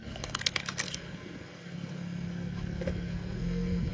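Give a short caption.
A car engine running at low speed as the car creeps forward, with sharp crackling and snapping several times as its tyre crushes a plastic body-cream tin and a plastic toy. The sound breaks off abruptly and starts again several times.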